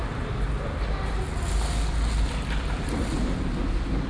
Transformation of the old paper mill, Child, skateboard, Traffic sound, Binaural recordings, Sony PCM D100+ Soundman OKM II
Wujie Township, Yilan County, Taiwan, 6 November 2017